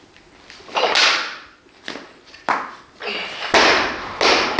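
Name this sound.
barbell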